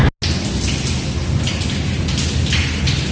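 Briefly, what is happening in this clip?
Heavy storm rain, loud and even, with a steady low hum beneath it, heard from inside a vehicle.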